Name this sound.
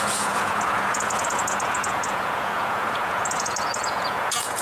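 birds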